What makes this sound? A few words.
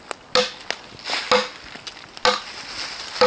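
axe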